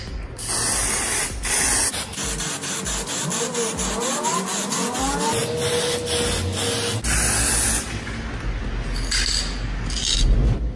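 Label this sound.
spray can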